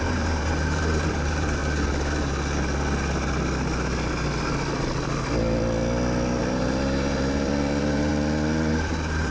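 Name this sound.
bicycle engine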